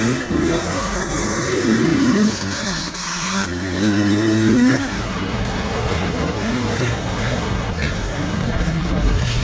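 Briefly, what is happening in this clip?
KTM dirt bike engine under hard riding, revving up and dropping back again and again as it accelerates and shifts gear.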